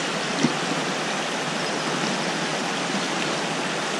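Steady rushing of a swollen river's current, with one short sharp click about half a second in.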